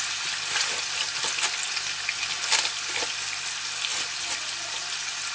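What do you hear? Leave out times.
Hot oil with cumin seeds and ginger-garlic paste sizzling in a frying pan.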